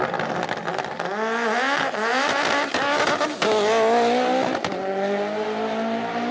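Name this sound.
race car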